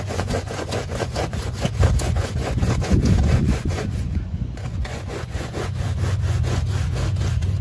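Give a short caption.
A wooden board worked back and forth in a sawing motion across the edges of a concrete form, scraping over wet concrete as it screeds a freshly poured pad level. The strokes are steady and regular, with a few brief pauses.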